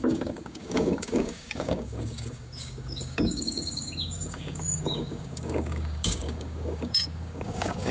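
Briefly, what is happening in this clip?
Irregular metal clinks and knocks of hand tools and a puller being handled while the harmonic balancer is worked off the crankshaft of a 2.0 L engine by hand.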